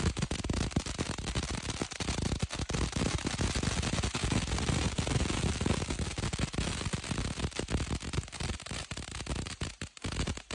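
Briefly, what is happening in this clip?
Ground firework fountain spraying sparks with a dense, continuous crackle of rapid small pops.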